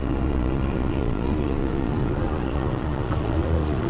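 Steady low rumble and hum of a tour bus's engine and cabin while it drives across the airport apron.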